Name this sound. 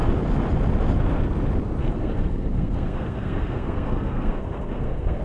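wind noise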